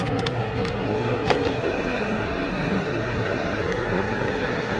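City street background noise: a steady hum of distant traffic and urban ambience, with a few sharp clicks in the first couple of seconds.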